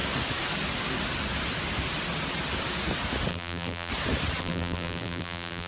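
Hurricane-force wind and heavy rain making a steady rushing hiss, with uneven low buffets of gusts coming in during the second half. It cuts in after a brief moment of silence.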